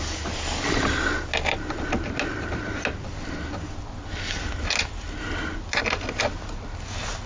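Scattered sharp clicks and small taps of a hand tool working the screws on a motorcycle's plastic fairing, with the rustle of a jacket sleeve close to the microphone.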